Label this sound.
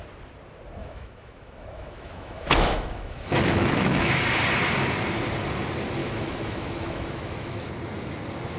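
rocket thrusters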